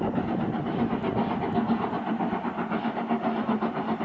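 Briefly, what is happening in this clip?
Steam locomotive working as it hauls a train of coaches, its exhaust beating in a quick, even chuff.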